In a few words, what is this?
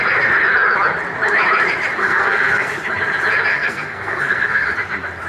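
frog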